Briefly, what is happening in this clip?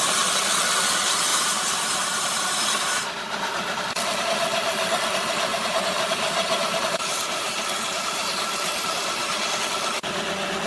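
Woodworking machine's circular saw running steadily and ripping thin strips lengthwise off a wooden board, with a dense hiss of blade cutting wood over the motor's steady drone.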